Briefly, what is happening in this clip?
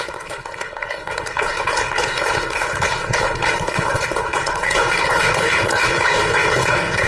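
Applause from a small group of people clapping.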